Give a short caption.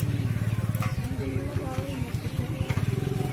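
Men talking over a steady, low, rapidly pulsing engine rumble, like a motorcycle idling close by.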